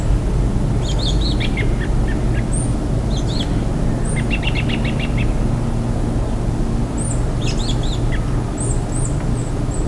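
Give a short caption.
Small birds chirping outdoors.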